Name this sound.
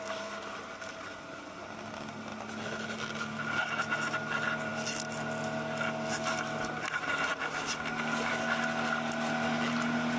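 outboard motor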